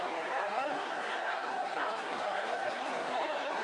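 Continuous voices at a horse race, several talking at once without a break, as racehorses gallop past the finish on turf.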